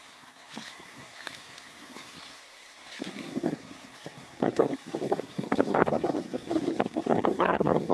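Wind buffeting a handheld camera's microphone in loud, irregular gusts that set in about three seconds in, over light footsteps on sand earlier on.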